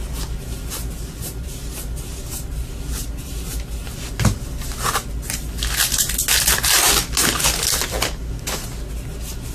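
Baseball trading cards handled and sorted by hand, with soft rustles and light clicks of cards sliding against each other. Between about five and eight seconds in there is a louder crinkle of a card-pack wrapper being torn open and handled.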